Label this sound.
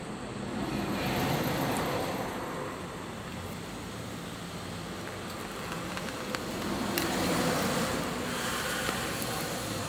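vending machine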